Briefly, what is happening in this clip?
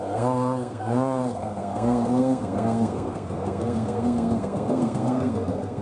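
Enduro dirt-bike engines revving in repeated bursts, the pitch swinging up and down as the riders work the throttle climbing a steep forest trail.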